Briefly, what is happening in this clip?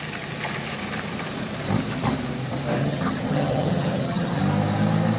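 Vintage rally cars driving past one at a time. The first car's engine grows loud.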